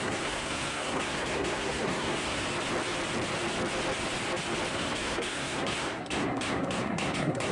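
A street band of stick-beaten frame drums with a metal cymbal playing a fast, driving beat. It is loud enough to overload the recording into a harsh, dense wash, with rapid sharp strikes standing out in the second half.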